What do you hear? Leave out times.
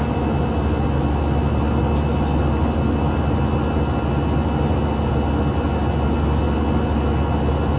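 Steady jet engine and airflow noise inside the cabin of an Airbus A320-216 in flight, with a faint steady whine above the low rumble.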